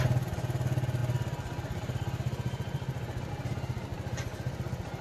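TVS Star City Plus single-cylinder four-stroke engine idling steadily. The timing chain rattle is gone now that the chain has been tightened.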